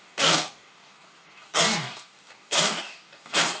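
Handheld stick blender pulsed in four short bursts while puréeing cherries, the motor speeding up and dropping away with each pulse.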